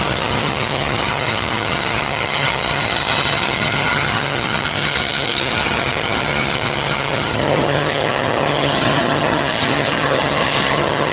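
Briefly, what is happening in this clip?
Twin-engine jet airliners on final approach, their engines running as they pass low, in a few separate passes.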